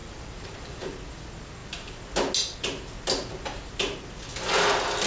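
Metal parts being handled on a steel rack frame: a few short clicks and knocks, the loudest about two and a half seconds in, then a half-second scrape near the end.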